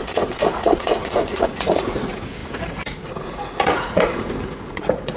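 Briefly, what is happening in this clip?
Chrome motorcycle nacelle parts and small metal hardware being handled and fitted by hand.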